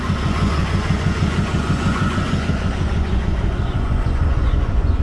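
Ford 300 cubic-inch inline-six in a 1970 F-350 idling steadily with an even beat.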